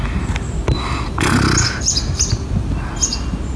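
Small birds chirping faintly in short bursts, with a single sharp click about half a second in and a brief rustle about half a second later.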